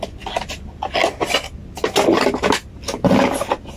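Cardboard camera packaging being handled: a run of rustles, scrapes and sharp clicks, thickest around two seconds in and again near the end.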